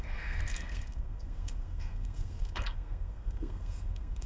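Light metallic clicks and rattles from a small brass injector gun being handled, with a short rasp about a second in and a sharp click near the end, over a steady low rumble.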